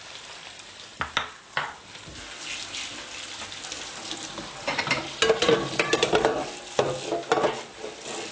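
Marinated anchovies sizzling in hot coconut oil in a frying pan on a low flame: a steady sizzle with a few sharp pops early on, then busier spitting and crackling from about halfway through.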